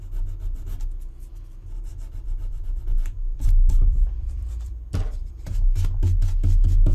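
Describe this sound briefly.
Folded sandpaper rubbing and scraping in short strokes over the seam of a resin model kit, smoothing the joint between two parts.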